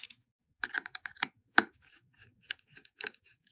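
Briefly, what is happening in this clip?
Small repair tools clicking and tapping on the parts of an opened iPhone XS Max as they are worked loose.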